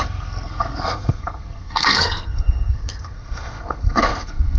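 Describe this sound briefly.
Food-preparation sounds of utensils.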